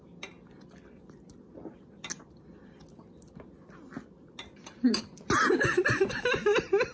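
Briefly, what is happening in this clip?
A person tasting hot chocolate through a straw: soft mouth and handling clicks.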